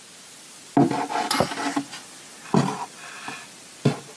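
Three sharp knocks about a second and a half apart, each followed by a short rubbing scrape, as wooden stall or tack-box fittings are handled close to the microphone.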